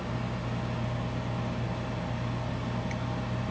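A steady low machine hum with a few faint, even higher tones and a light hiss over it.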